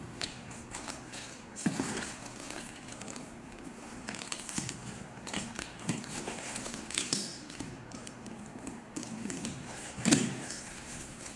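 Scissors cutting open a cardboard parcel: blades slitting and scraping through plastic packing tape and cardboard, with crinkling and tearing. The crackles and scrapes come irregularly, a few of them louder.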